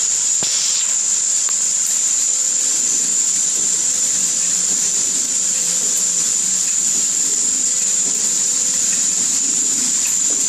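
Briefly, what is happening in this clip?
Horizontal flow-pack wrapping machine running.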